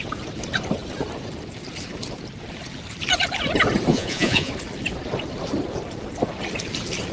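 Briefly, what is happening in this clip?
Sea water sloshing and splashing irregularly as a person wades waist-deep and drags a large fishing net through it.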